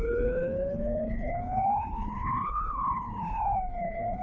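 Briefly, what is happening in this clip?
Emergency vehicle's siren heard from inside the cabin.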